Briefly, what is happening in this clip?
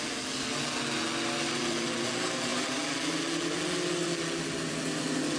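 Quadcopter drone's electric motors and propellers whining in flight, several tones drifting slowly in pitch.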